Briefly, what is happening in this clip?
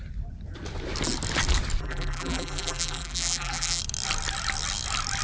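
Spinning reel being cranked to retrieve a lure.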